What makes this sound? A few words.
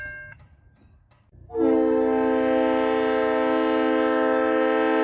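train horn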